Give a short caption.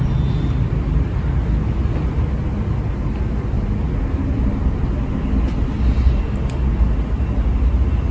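Steady low background rumble with a faint hiss.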